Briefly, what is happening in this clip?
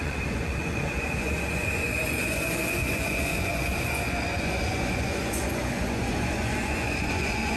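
NS Sprinter electric train pulling out, its traction drive whining with a tone that slowly rises in pitch as it gathers speed and fades away.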